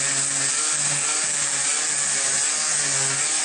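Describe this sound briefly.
Handheld electric sander running against a painted dresser, a steady motor hum with a scratchy sanding noise as it is worked over the edges and carved panels to distress the fresh paint.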